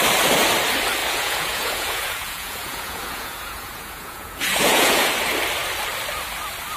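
Small waves washing up on a sandy shore: two rushes of water, each swelling suddenly and fading over a couple of seconds, the second about halfway through.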